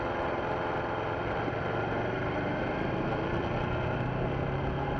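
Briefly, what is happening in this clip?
Kawasaki Ninja 650R's parallel-twin engine running under way, heard from on board the moving bike, its pitch rising and falling with the throttle.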